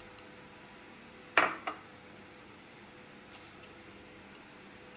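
Two sharp clinks of kitchenware, about a third of a second apart, each with a brief ring: a ceramic bowl and a metal-handled spatula knocking together. A few faint ticks come before and after, over a faint steady hum.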